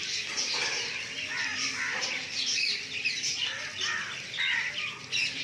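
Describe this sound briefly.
Small birds chirping and twittering steadily.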